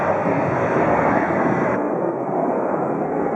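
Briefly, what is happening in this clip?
Boeing 747 jet engines running loud and close on the runway.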